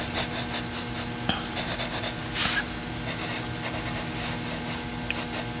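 Pencil scratching on paper in many short, faint strokes as numbers on a drawn clock face are gone over to darken them.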